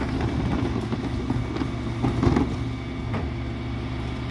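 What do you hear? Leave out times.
Dennis Elite 6 refuse truck's diesel engine running steadily at the kerb while its rear bin lift tips wheelie bins, with scattered knocks and clatters of the plastic bins against the lift and body.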